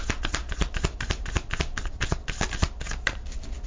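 A tarot deck being shuffled by hand before a card is drawn: a rapid run of crisp card clicks and snaps that thins out shortly before the end.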